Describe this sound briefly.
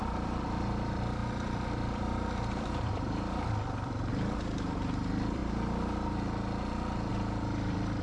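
A vehicle engine running steadily at low speed, heard from on board as it drives a dirt trail, with small rises and falls in revs.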